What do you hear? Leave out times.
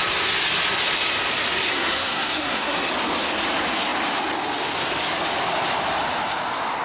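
Twin-engine jet airliners on final approach passing low overhead: a continuous loud turbofan engine noise with high whining tones that slowly glide in pitch.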